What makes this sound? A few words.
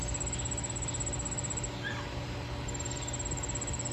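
insects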